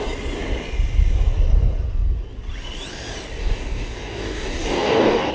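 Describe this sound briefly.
Electric RC monster truck with a 1717 brushless motor driving in bursts of throttle on asphalt.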